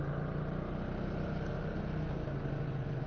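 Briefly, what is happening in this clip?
ATV engine running steadily under way.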